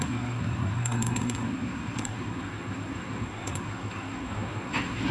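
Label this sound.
computer mouse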